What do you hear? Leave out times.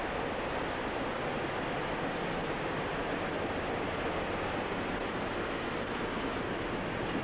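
The passenger cars of the 1976 Freedom Train rolling past at speed, a steady rushing noise of wheels on rail.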